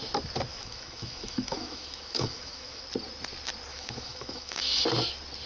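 Wooden hive frames being slid along an open beehive box, knocking and clicking against each other and the box in an irregular series, the loudest knock about two and a half seconds in, over a faint buzz of honey bees.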